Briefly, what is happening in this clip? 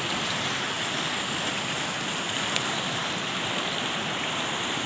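Steady rushing of fast-flowing river water, an even noise without pauses or distinct splashes.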